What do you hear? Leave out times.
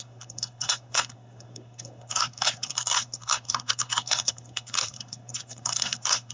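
Plastic 3x3 Rubik's cube being turned by hand, its layers clicking and clacking in quick runs of turns with short pauses between.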